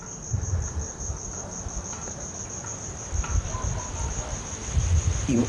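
A cricket trilling: one steady high note with a fine, fast pulse, under faint low rumbles.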